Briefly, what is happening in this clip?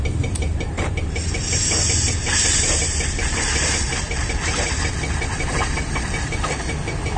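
Klaz automatic espresso machine's pump running with a steady low buzz and rattle as it dispenses a latte into a glass cup.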